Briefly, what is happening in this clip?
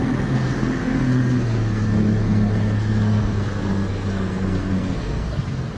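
Mercury outboard motor running steadily at speed.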